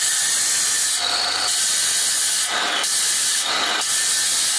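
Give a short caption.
Handheld electric marble cutter wet-cutting along the edge of a marble slab, water poured onto its blade.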